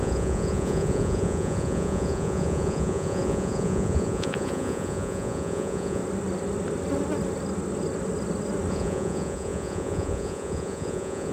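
Honey bees buzzing in a steady drone around an open hive. A faint high chirping repeats a few times a second, and a single small click comes about four and a half seconds in.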